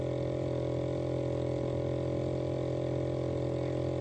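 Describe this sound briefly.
Small boat engine running steadily with the boat under way, an even drone with no change in speed.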